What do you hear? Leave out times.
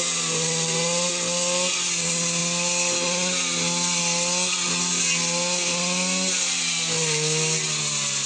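Shoulder-slung brush cutter's small petrol engine running at high revs while cutting through undergrowth, its pitch dipping and recovering under load.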